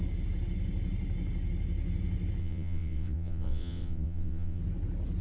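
Steady low rumble of a pickup truck's engine heard inside the cab, with a faint high whine that stops about three seconds in and a brief hiss just after it.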